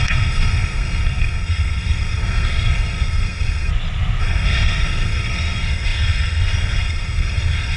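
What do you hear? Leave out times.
Wind rushing over an action camera's microphone in paraglider flight: a steady low rumble with a hiss that swells and fades.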